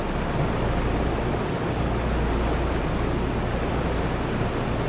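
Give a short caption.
Whitewater river rapids rushing in a loud, steady roar of water.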